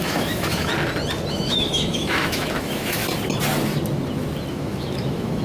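Small birds chirping in short high calls, with two sharp knocks close together about three seconds in.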